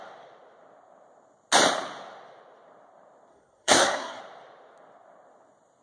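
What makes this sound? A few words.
rifle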